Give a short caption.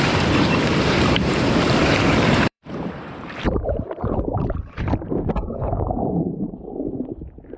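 Wind and surf on an open-air action-camera microphone.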